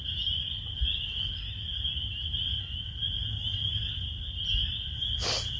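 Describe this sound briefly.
Steady, high-pitched chorus of calling frogs, spring peepers, over a low rumble.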